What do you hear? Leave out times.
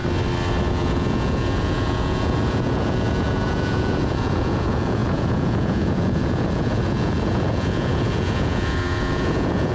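Kawasaki Ninja 400's parallel-twin engine running at high revs under hard acceleration.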